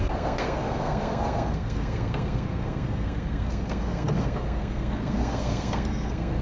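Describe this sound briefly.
Steady low rumble of a motor vehicle engine running.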